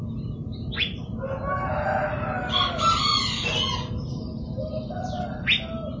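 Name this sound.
woodpecker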